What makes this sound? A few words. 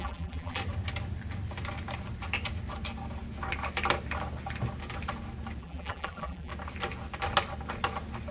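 hand tools handling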